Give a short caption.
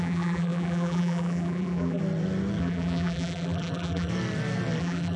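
Several junk race cars' engines running hard at once, their pitches overlapping and rising and falling as the drivers rev up and back off.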